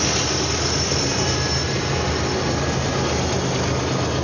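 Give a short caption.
Double-stack intermodal freight train on a curve with its BNSF diesel locomotives running.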